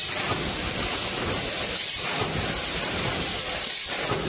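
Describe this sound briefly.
Ten-head weighing and packing machine running, bagging fish bait.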